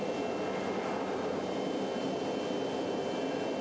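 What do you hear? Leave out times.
Techno 5x12 CNC router running, its 10 HP spindle and 25 HP vacuum blower giving a loud, steady whine of several tones over a rushing noise as the brush-skirted head moves across the table.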